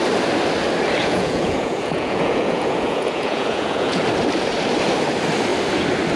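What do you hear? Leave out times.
Ocean surf breaking and washing up on a sandy beach, a steady rush that swells and eases as the waves come in.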